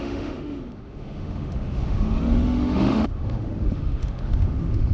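Off-road racing buggy's engine revving hard under full throttle on the climb: its pitch sinks through the first half second, then rises again and breaks off suddenly about three seconds in, leaving a low rumble.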